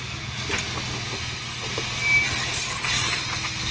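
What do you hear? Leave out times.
Jeep Wrangler YJ's engine running low and steady as it crawls down over rocks, with scattered knocks and crunches from the tyres and chassis on stone.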